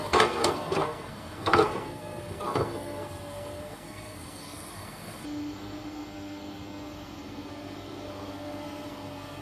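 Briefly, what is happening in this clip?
Excavator dropping bucket loads of red soil into a dump truck's steel bed.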